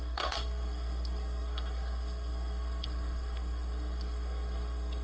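Steady low mains hum, with two sharp clicks close together about half a second in.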